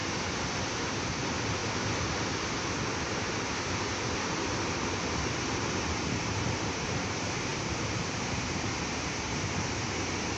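Joranda waterfall in full spate, swollen by heavy rain: a steady rush of falling water.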